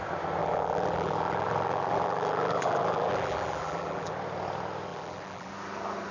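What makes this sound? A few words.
golf club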